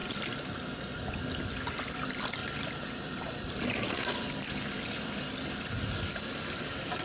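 Water from a salon hand-shower sprayer running through wet hair and splashing into a backwash basin as the laminating hot wrap is rinsed out. The flow gets louder about three and a half seconds in and dies away near the end.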